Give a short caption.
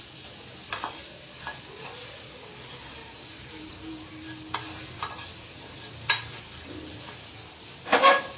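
A spatula stirring chopped okra and onion in a stainless steel pan on the gas flame.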